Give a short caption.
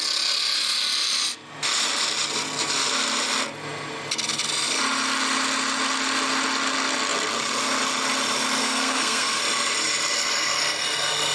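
A gouge cutting a wooden blank spinning on a wood lathe: a steady shearing hiss of shavings coming off, over the lathe motor's low hum.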